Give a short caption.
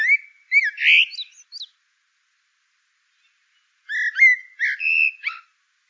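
A songbird singing three phrases of quick, varied whistled and slurred notes.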